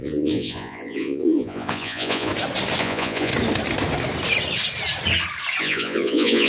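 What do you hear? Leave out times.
Domestic pigeons cooing over and over.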